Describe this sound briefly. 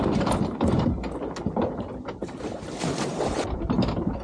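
Gusty wind buffeting the microphone, rising and falling unevenly, mixed with irregular knocks and creaks from the wooden dock the camera sits on.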